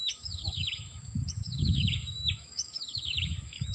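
A songbird repeating the same short phrase about every second and a bit: a high note followed by a quick run of falling notes. Underneath are a steady high tone and an uneven low rumble.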